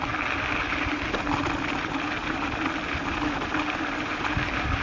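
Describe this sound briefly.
Mountain bike rolling downhill on a gravel trail: a steady rush of tyre noise on loose gravel and rattle of the bike, with uneven low bursts of wind buffeting the microphone.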